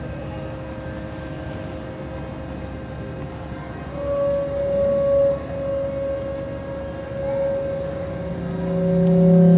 avenue de lAérodrome de, Toulouse, France - vertical resonator
vertical resonator
Sub-low by chemistry of compressed air, oxygenate and propane mixture in steel tubes
Captation : zoom H4n
France métropolitaine, France, May 2021